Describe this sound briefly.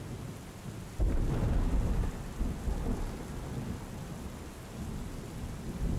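Thunderstorm with steady rain.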